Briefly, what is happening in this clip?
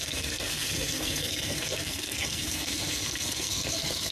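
Running water trickling steadily into a garden pond.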